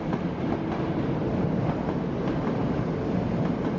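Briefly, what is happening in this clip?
Kobe Municipal Subway 1000 series electric train pulling out of a station. A steady hum gives way to a rising whine as it picks up speed, over a steady rumble of wheels on rail.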